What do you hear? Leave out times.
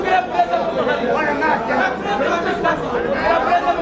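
Football crowd chatter: many voices talking and calling out at once, none standing out.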